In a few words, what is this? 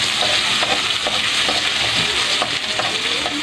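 frying food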